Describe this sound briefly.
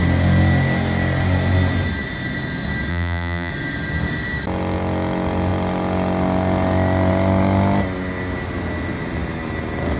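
Small 49cc two-stroke scooter engine running while being ridden, its pitch rising and falling with the throttle.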